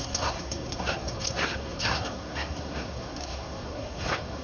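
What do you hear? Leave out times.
A dog rolling and thrashing in fresh snow.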